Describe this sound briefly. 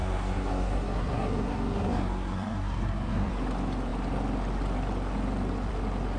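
Motorboat engine running steadily at low speed, an even low hum.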